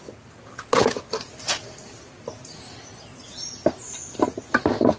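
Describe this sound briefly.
Knife cleaning and cutting a whole fish on a wooden plate: irregular scrapes and knocks of the blade against the fish and the wood.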